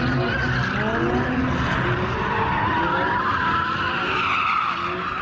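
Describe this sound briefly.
A pickup truck's tyres squealing steadily on asphalt as it spins donuts, with its engine revving up and down underneath.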